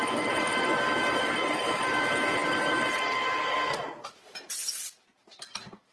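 Metal lathe running with a steady mechanical whine while a twist drill in the tailstock bores the centre hole in bar stock spinning in the three-jaw chuck. The lathe is switched off about three and a half seconds in and the sound cuts away, leaving a few light knocks and a short hiss.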